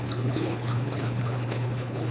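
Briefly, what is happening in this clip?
A person chewing crispy fried chicken breading close to the microphone.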